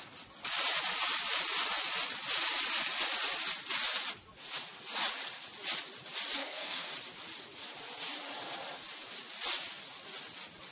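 Plastic bags and packaging rustling and crinkling as items are handled and dug through, with sharper crackles about three and a half seconds in and again near the end.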